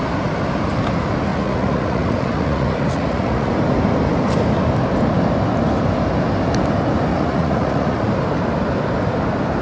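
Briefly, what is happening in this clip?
Surf breaking on a distant reef edge, a steady, even rushing noise with no single waves standing out.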